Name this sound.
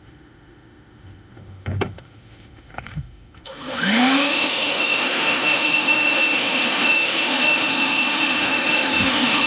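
leaf blower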